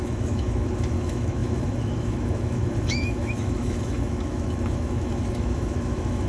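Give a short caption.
Domestic canaries giving short, high chirps.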